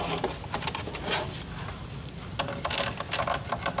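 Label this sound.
sewing machine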